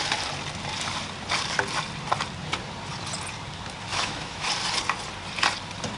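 Cut leek and celery stalks with their leaves being put into a stainless steel pot of water and pressed down by hand: a series of short, scattered rustles of the leafy greens.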